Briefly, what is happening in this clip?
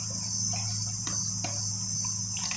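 A pit bull puppy chewing raw food from a stainless-steel bowl: scattered wet clicks, with two sharper clinks against the bowl.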